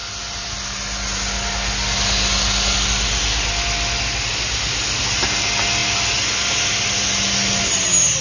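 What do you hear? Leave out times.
Air-powered orbital sander whining as it sands a pine slab, its pitch wavering with the pressure on the wood.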